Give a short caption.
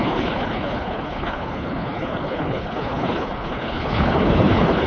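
Sea waves breaking on a beach.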